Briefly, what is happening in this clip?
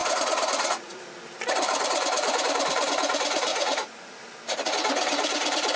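Japanese pull saw ripping along the grain of a softwood board.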